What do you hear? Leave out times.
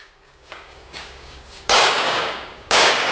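Pistol shots at a practical shooting stage.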